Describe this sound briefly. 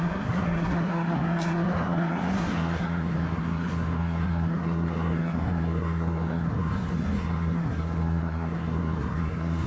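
Boat engine idling steadily, a low even hum.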